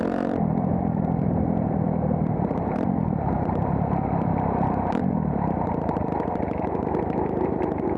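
Honda CRF250R's single-cylinder four-stroke engine running as the bike rides a dirt trail, with a short rev right at the start. From about five and a half seconds in it drops to a slower, even beat as the bike slows to a stop.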